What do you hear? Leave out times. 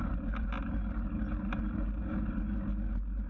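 Steady wind rumble buffeting the microphone of a moving action camera, with faint ticking and rattling mixed in.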